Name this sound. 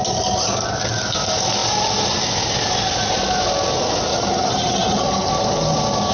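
frying oil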